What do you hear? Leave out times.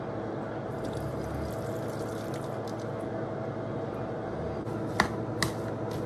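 Wet squishing and dripping as lemons are juiced in a handheld squeezer and a spoon stirs diced raw fish and vegetables in a large bowl.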